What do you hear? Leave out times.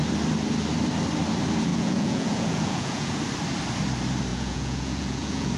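Steady rushing outdoor noise of wind on the microphone over choppy river water, with a fluctuating low rumble.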